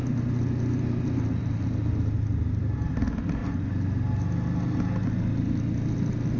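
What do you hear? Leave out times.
Off-road vehicle's engine running steadily under way, its pitch shifting slightly now and then.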